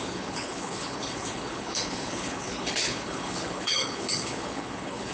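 Spoons and dishes clinking during a meal: a few short, sharp clinks at irregular intervals, the loudest about two and a half and three and a half seconds in.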